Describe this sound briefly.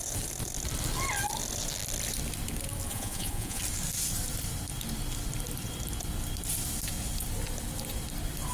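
Kitten meowing in three short, high calls.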